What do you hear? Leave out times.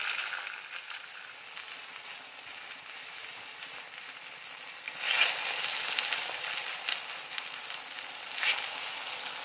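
A pork sausage patty sizzling in oil in a wok.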